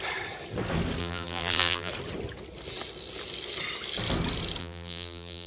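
Wind buffeting the microphone and sea water sloshing against a kayak's hull as a hooked fish tows it along, with two stronger gusts, about a second in and again past the middle.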